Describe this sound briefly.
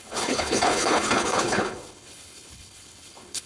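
Cashew cream sauce and artichokes sizzling as they are stirred and scraped in a hot frying pan.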